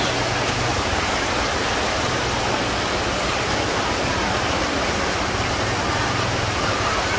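Shallow rocky river rushing steadily over boulders and small cascades.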